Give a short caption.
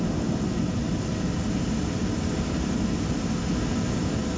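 Steady cabin rumble of a Boeing 737-800 rolling along the runway after landing: its CFM56 jet engines and the rolling airframe make a constant, heavy low drone with faint steady tones above it.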